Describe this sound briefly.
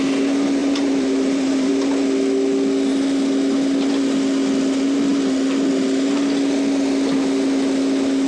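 CASE 770 EX backhoe loader's diesel engine running steadily under load, with a constant whine from the hydraulics as the backhoe arm digs into the soil.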